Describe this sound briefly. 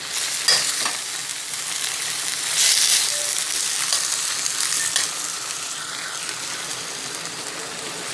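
Chicken and vegetables sizzling as they are stir-fried in a steel wok, with a metal spatula scraping and clinking against the pan now and then.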